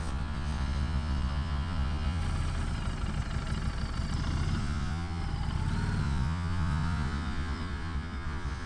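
Harley-Davidson motorcycle engine running at low riding speed, its revs rising a little past the middle and easing off again toward the end.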